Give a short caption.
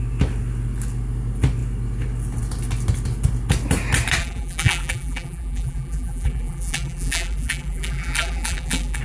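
Hands pressing and patting raw ground-meat meatloaf mix on a metal baking sheet, giving scattered soft slaps, squishes and sharp little clicks and taps, over a low steady hum.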